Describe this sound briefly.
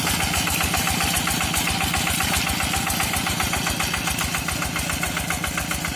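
Single-cylinder Kubota diesel engine of a Quick G3000 Zeva two-wheel hand tractor running steadily under load while plowing a flooded rice paddy, a fast even diesel chug.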